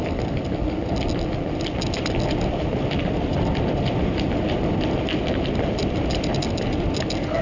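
Wind rumbling steadily on the microphone of a camera riding on a moving bicycle, with the bike's rolling noise and scattered light clicks.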